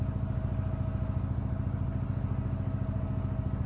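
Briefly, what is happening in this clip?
A small river boat's engine running steadily.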